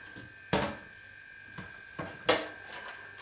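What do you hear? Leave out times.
Several sharp knocks and clicks as cups, utensils and an electric hand mixer are handled on a kitchen counter.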